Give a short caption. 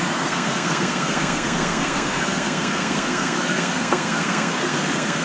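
Steady rushing hiss of water moving through a large aquarium's filtration and drains, even throughout.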